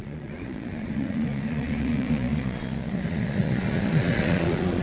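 A motor vehicle's engine running close by: a steady low hum under a rushing noise that grows gradually louder.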